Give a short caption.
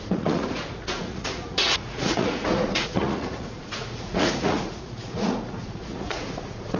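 Irregular knocks and clatter from handling a clear plastic dough tub and its lid on a stainless steel worktable, mixed with thuds as bread dough is turned out and cut with a plastic scraper.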